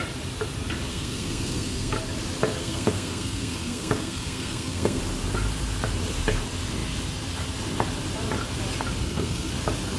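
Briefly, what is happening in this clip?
Seafood stir-fry of shrimp, octopus, clams and onion sizzling in a hot frying pan.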